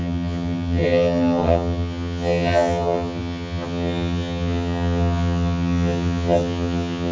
Cl., Medellín, Antioquia, Colombia - Ambiente casa
Casa en Belén la Nubia, Medellín, Antioquia, Colombia.
Sonido tónico: vehículos transitando, voces
Señal sonora: movimiento de objetos, puerta abriéndose, puerta cerrándose, alarma de carro, bocina
Valle de Aburrá, Antioquia, Colombia, October 2021